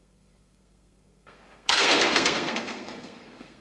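A heavy door slamming shut about two seconds in, after a brief lead-in, with a rattling ring that dies away over the next two seconds.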